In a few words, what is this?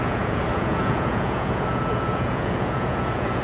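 semi truck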